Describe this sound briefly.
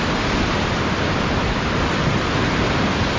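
Whitewater rapids rushing loudly and steadily around a cataraft as it runs through them.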